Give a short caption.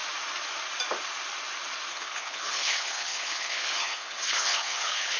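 Goat meat and curry paste sizzling in oil in a hot metal karahi, stirred and turned with a plastic spatula. The sizzle is steady.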